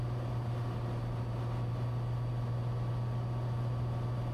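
Cessna 182's piston engine and propeller droning steadily inside the cabin on final approach.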